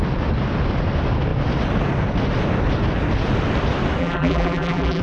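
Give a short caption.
Heavy wind buffeting on a helmet-mounted camera microphone at road speed on a Royal Enfield Shotgun 650, with the bike's 648 cc parallel-twin engine running underneath.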